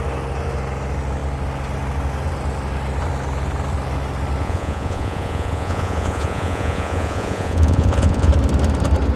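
Komatsu mini excavator's diesel engine running steadily. About seven seconds in, a louder, rougher engine sound takes over.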